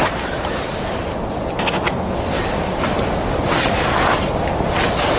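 Steady outdoor background hiss with scattered short rustles and scrapes of cardboard packaging being handled, plus footsteps.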